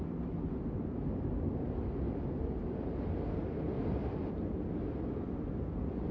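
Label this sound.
rumble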